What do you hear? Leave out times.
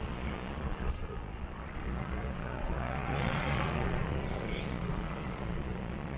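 Road traffic from the street below: a steady rumble of passing cars and trucks.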